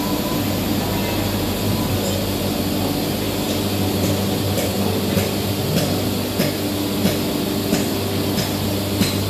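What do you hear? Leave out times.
A machine runs with a steady hum.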